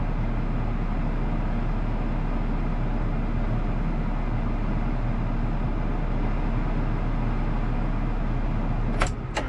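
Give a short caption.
Volvo EC60E mini excavator's diesel engine running steadily at a constant speed, heard from the operator's seat with the bucket held still.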